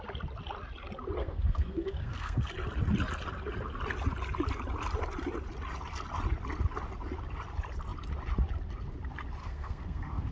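Water sloshing and splashing unevenly over a steady low rumble.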